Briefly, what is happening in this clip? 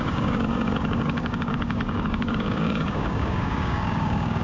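Dirt bike engine running under load, its revs rising and falling as the throttle is worked.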